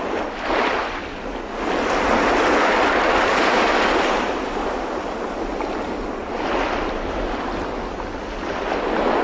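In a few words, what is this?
sea waves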